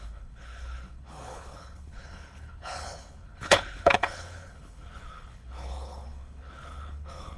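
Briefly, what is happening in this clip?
Longboard wheels rolling over pavement with a low rumble.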